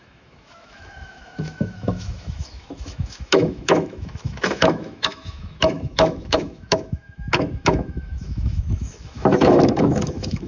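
A dozen or so sharp knocks and clatter in quick irregular succession, then a rush of scraping noise near the end.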